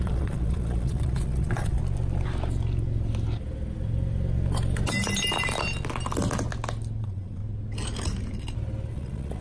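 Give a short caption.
Vehicle engine running low and steady while its tyres roll over and crush objects.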